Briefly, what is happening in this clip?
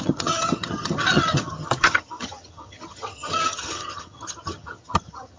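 Chickens clucking and calling.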